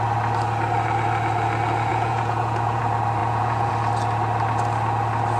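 Bedini SSG pulse motor running at a steady speed, a constant hum.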